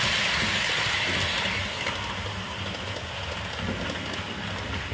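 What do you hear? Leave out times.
HO-scale model trains running on the layout's track.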